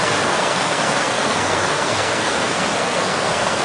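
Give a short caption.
A shallow stream rushing over rocks and stones in a steady, even rush.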